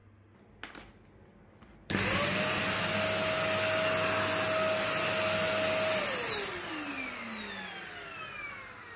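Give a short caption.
A cordless drill-driver drives screws into the vacuum cleaner's housing in a dozen or so short bursts.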